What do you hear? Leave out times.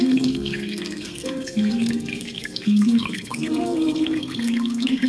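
Aquarium water trickling and dripping steadily.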